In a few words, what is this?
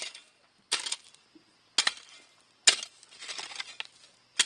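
hoe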